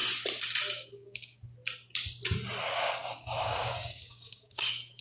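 Utility cutter scraping and slicing along the sealed edge of a cardboard phone box: a burst of sharp scratching at the start, scattered clicks, some softer rustling of the packaging, then a few more short scratchy strokes near the end.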